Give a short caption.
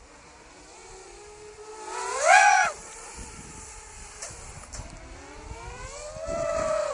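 Motor and propeller of an RC model aircraft in aerobatic flight, heard from a camera on board. The pitch rises and falls with the throttle in about five bursts.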